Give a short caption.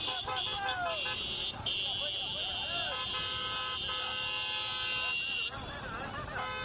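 Vehicle horns honking in long blasts several times over the steady rumble of motorcycle engines and shouting voices.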